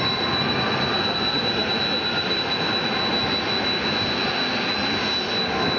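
Kawasaki T-4 jet trainers taxiing as a group, their turbofan engines running with a steady high-pitched whine over a constant rushing noise.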